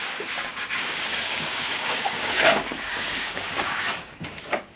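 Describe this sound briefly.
Packaging being handled: cardboard box flaps and polystyrene foam packing blocks knocked, shifted and slid against each other, giving many sharp knocks and thuds with longer stretches of rubbing and scraping.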